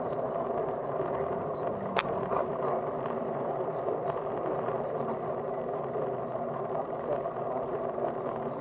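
Steady wind and road rumble on a handlebar-mounted camera as a bicycle rolls over asphalt, with faint scattered ticks and one sharp click about two seconds in.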